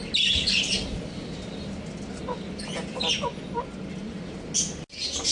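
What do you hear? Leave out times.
Many birds chirping rapidly in high, continuous bursts, with a few lower clucking calls from young chickens mixed in.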